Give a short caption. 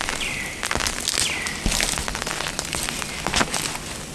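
Footsteps and twigs cracking as a person moves over a dry forest floor of needles, bracken and dead sticks.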